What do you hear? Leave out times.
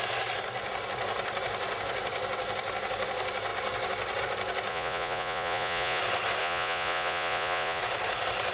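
Inland DB-100 diamond band saw running steadily, a motor hum with several steady tones. Its blade cuts through a dead acropora coral skeleton in three spells, each adding a harsh, high grinding hiss over the motor.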